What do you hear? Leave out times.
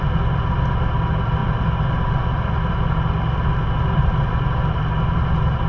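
Ford Bronco engine idling steadily, heard from inside the cabin while the truck sits still.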